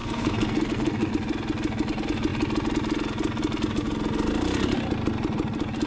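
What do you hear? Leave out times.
Dirt bike engine revving up and down again and again as the throttle is worked, with steadier running in between and the loudest sharp burst of revs late on.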